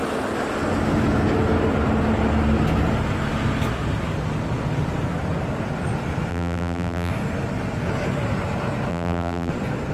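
Steady urban background noise, with a low rumble that swells between about a half and three and a half seconds in.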